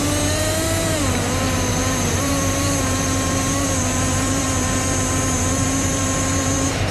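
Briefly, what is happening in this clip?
Chainsaw running at high revs, cutting through the base of a large tree trunk, its pitch dipping and recovering as the bar loads.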